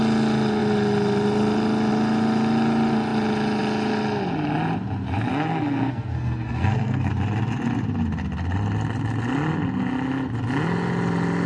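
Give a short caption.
Two-wheel-drive Chevy Silverado mud truck's engine revving under load as its big tyres spin in the mud.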